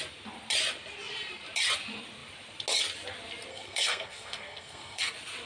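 Metal spatula scraping and knocking against a metal wok as fried rice and pork are stirred, about seven strokes at uneven intervals of roughly a second.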